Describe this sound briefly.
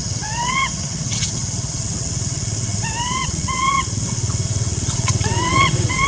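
Baby long-tailed macaque cooing.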